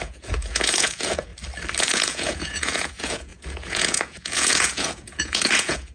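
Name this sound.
slime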